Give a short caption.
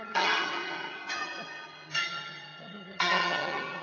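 Church bells from a ring of ten in D-flat, hung in the Veronese system, rung one at a time.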